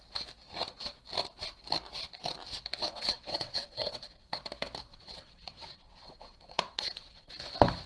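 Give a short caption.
Scissors cutting through a cardboard egg carton in a quick string of short snips, with the box rustling as it is handled.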